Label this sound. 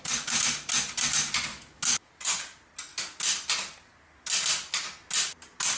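typewriter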